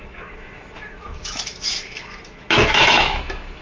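Metal kitchen tongs clinking against the air fryer basket and a ceramic plate while a chicken drumstick is moved, then a louder clatter about three seconds in as the tongs are set down on a plate.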